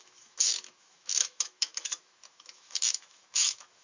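Hand socket ratchet clicking in short bursts as the cylinder-head nuts on a Dnepr motorcycle engine are run down with light force in a crisscross order. Each back-swing of the handle makes a quick run of pawl clicks, with short pauses between strokes.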